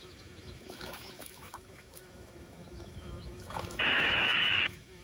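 Harris hawk bathing in shallow lake water: one short burst of splashing, a little under a second long, about two-thirds of the way through, against near silence.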